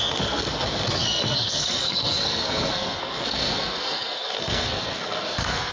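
A basketball bouncing repeatedly on a hardwood gym floor during play, with brief high squeaks of sneakers as players run and cut.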